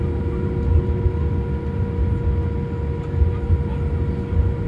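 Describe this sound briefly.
Boeing 787-8 Dreamliner's jet engines running: a steady low rumble with several steady whining tones above it.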